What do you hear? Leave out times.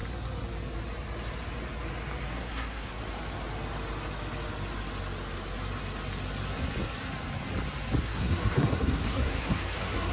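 Heavy diesel engine of earthmoving machinery running under load.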